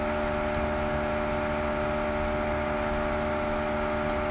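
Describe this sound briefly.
Steady electrical buzzing hum with hiss, an even stack of tones that never changes: noise in the recording itself, the bad sound the uploader apologises for.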